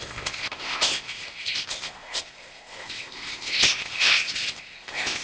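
Toy cars running on orange plastic race track: a string of sharp clicks and rattles, with a louder whirring rush about four seconds in and another just after five seconds.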